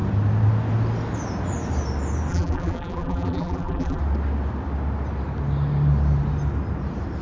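Steady outdoor background rumble, with a few short, high bird chirps about one and a half seconds in.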